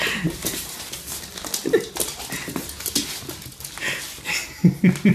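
Small dog whining and yipping in excitement, short rising cries at irregular moments and a quick run of three loud yips about four and a half seconds in.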